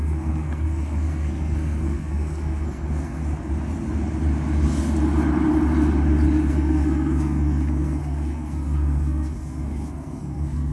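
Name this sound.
rumble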